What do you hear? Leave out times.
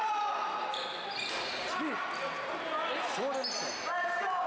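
Basketball being dribbled on a hardwood gym floor during live play, with indistinct shouting from players and spectators echoing around a large gym. Short high sneaker squeaks are scattered throughout.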